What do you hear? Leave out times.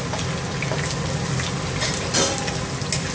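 Onion, garlic and ginger sizzling in hot oil in a non-stick wok as they are stir-fried with a wooden spatula, with a few sharp clicks of the spatula against the pan. A steady low hum runs underneath.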